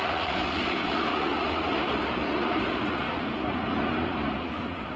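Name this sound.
jet airliner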